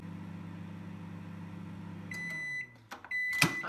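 Panasonic microwave oven running with a steady hum that stops about two and a half seconds in, as the end-of-cycle signal gives two short high beeps. Near the end the door is opened with a sharp clunk.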